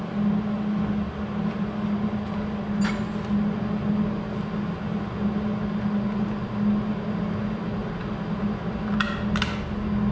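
A steady mechanical hum, with a sharp click about two and a half seconds in and a few light clicks near the end as the plastic parts of a welding helmet are handled.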